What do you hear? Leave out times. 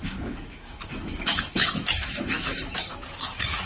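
Eating at a table: chopsticks clicking against bowls and mouth sounds of noodles being eaten, heard as a scatter of sharp clicks.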